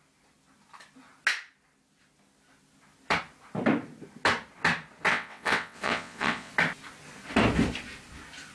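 A run of about ten sharp knocks, roughly two or three a second, followed about three-quarters of the way through by a single louder, heavier thump. A lone knock comes a little over a second in, before the run.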